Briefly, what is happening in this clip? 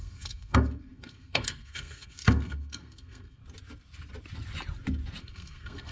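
Hand wrench working on rusted engine bolts in a VW Bay Window Bus engine bay: irregular metallic clicks and knocks.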